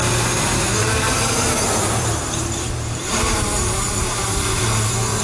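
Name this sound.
drone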